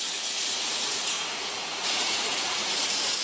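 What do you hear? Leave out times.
Carris 'remodelado' electric tramcar running on street rails: a steady rattle and hiss of steel wheels on the track.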